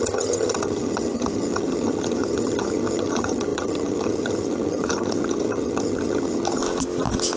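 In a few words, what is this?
motorcycle engine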